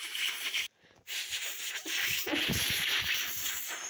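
Explosion-style blast effect: a hiss that breaks off about a second in, then a longer hiss with a low, falling rumble near the middle.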